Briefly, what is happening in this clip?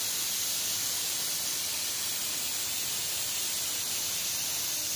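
CNC plasma torch cutting a metal sheet: the arc gives a loud, steady hiss.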